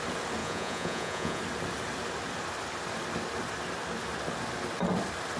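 Minced meat simmering and sizzling softly in a frying pan over a low gas flame, a steady even hiss. Two sharp knocks about half a second apart near the end.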